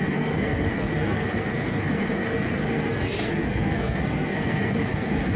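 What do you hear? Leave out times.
A steady mechanical hum with a faint high whine, with soft irregular licking from a cat lapping at a squeeze-tube treat.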